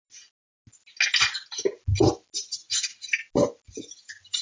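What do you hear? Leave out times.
Tarot cards being handled: a scatter of soft clicks, taps and card-stock rustles as the deck is shifted and squared.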